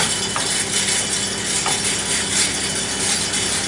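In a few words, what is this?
trailer hitch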